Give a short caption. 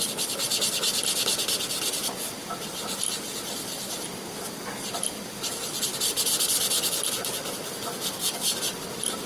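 Felt-tip alcohol marker rubbing over cardstock as a small area is coloured in, a faint scratchy hiss that comes in spells of strokes with short pauses between.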